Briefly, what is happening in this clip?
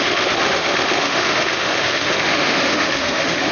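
Vought F4U Corsair's Pratt & Whitney R-2800 eighteen-cylinder radial engine idling as the fighter taxis, running steadily with fast, even firing pulses.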